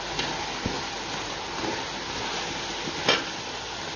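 Chopped tomatoes, onions, mint and coriander leaves sizzling in hot oil in a pan as they are stirred, with two brief knocks, the louder one near the end.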